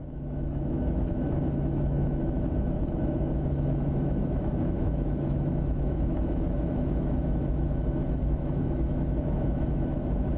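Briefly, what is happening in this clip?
A Boeing 737-700's CFM56-7 turbofan engines heard from inside the cabin: a loud, steady, even roar with several steady humming tones as the jet rolls on the airfield.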